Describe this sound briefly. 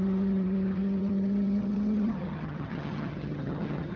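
Inline-four sport-bike engine heard onboard while riding, holding steady revs with slow rises and falls in pitch as the throttle changes, over a steady rush of wind.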